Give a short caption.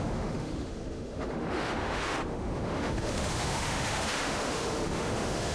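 Brushless motors of a 210-size FPV racing quadcopter heard from its onboard camera, a whine that rises and falls in pitch with the throttle over heavy wind noise on the microphone.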